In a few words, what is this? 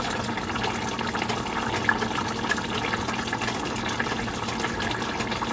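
simmering stew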